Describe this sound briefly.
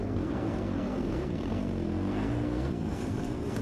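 Motocross bike engine running hard, its pitch rising and falling again and again as the rider works the throttle and gears around the track.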